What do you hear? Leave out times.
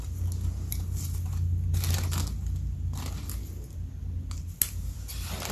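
Irregular crinkly rustling from gloved hands and the patient's drape being handled during minor surgery.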